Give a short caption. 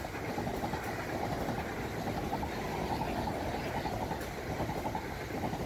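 South Western Railway electric multiple unit running past along the platform.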